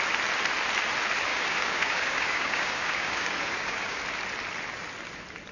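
Large arena crowd applauding, a steady wash of clapping that dies away over the last two seconds.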